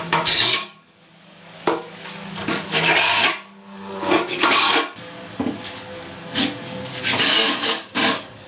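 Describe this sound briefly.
Wooden boards being handled and shifted against one another: an irregular run of short scraping, rubbing and knocking sounds.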